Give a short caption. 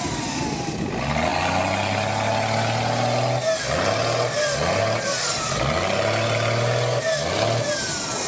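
Engine of a small off-road 4x4 revving up and down repeatedly under load as it crawls up a rubble pile.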